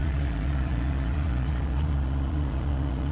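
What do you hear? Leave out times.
Ditch Witch JT922 directional drill's diesel engine running loud and steady.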